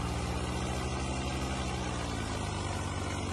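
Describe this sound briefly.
Tractor diesel engine running under varying load, with a rapid steady firing beat.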